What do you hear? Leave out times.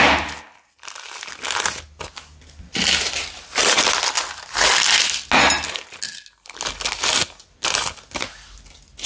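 Small plastic zip-lock bags crinkling as they are handled, opened and emptied, with beads and other slime add-ins clicking and pattering into a glass bowl.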